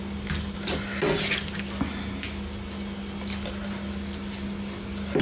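A metal serving spoon scraping and knocking against a frying pan and a plate as stir-fried pork and vegetables are scooped out and served, a few sharp clinks with the loudest about a second in, over a steady low hum.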